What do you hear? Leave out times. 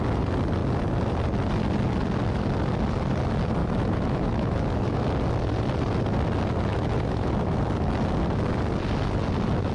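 Single-engine light aircraft's piston engine and propeller running at a steady drone, mixed with rushing airflow, during the descent toward the runway.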